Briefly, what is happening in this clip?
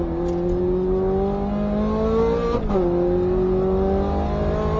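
Ferrari 430 Scuderia's V8 engine heard from inside the cabin, accelerating hard through the gears.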